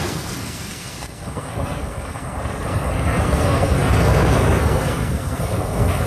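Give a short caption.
A large mass of burning matches flaring up with a loud rushing fire noise that swells and eases.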